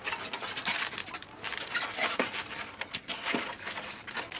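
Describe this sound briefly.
Styrofoam takeaway boxes being handled and stacked into a plastic crate: a steady flurry of light scrapes, rubbing and small knocks.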